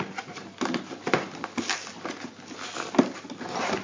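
Irregular small plastic clicks and taps as fingers press a plastic toy goal onto a brick-built football pitch plate, a part that keeps coming off.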